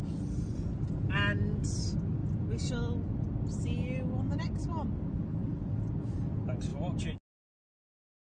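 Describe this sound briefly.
Steady low road and engine rumble inside the cabin of a moving car.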